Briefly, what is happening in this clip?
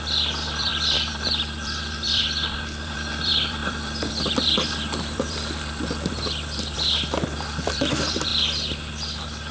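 A puppy chewing and nosing an empty plastic water bottle on grass: irregular crinkles and crackles of the thin plastic, with a few hollow knocks as the bottle is pushed about.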